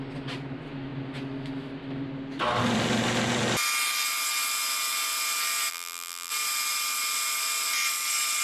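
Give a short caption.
Belt sander running, with a small metal lead-screw mount held against the moving belt and ground to a rounded radius.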